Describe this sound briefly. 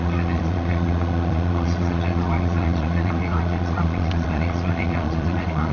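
Steady cabin noise of a Boeing 737-800 in flight: the low drone of its CFM56 turbofan engines and the rush of air, heard from inside the cabin at a window seat over the wing.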